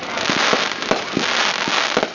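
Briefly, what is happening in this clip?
Aerial fireworks in a professional display.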